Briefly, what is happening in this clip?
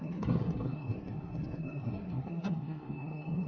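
Ship-to-shore quay crane heard from the operator's cab while the spreader is hoisted and trolleyed: a steady low machinery hum from the crane drives with a faint steady whine, and scattered clicks and knocks throughout.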